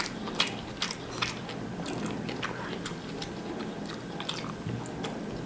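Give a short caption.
Close-miked eating: a man chewing and biting mouthfuls of mutton biryani and a cucumber slice, with many sharp wet mouth clicks and smacks scattered throughout, over a steady low hum.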